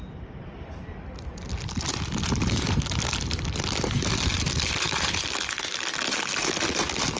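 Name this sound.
plastic bag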